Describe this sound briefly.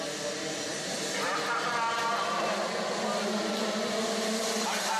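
Applause mixed with speech.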